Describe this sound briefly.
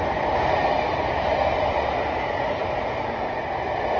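Class 47 diesel locomotive with its Sulzer V12 engine running as it hauls a rake of Pullman coaches through a station.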